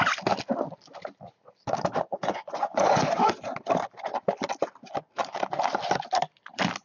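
Cardboard trading-card box being handled and opened, with the wrapped card packs pulled out and stacked: a dense, irregular run of scraping and crinkling that stops shortly before the end.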